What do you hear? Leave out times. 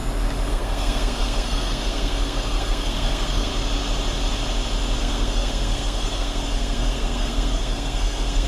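Hot air rework station blowing steadily while solder and underfill are cleaned from under a removed chip, a continuous airy hiss over a low electrical hum.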